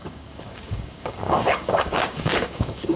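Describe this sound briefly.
Puppy scrabbling and twisting on fabric sofa upholstery as it chases its tail.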